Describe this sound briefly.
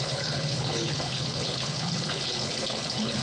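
Fish pieces deep-frying in hot oil in a wok: a steady bubbling hiss with fine crackling.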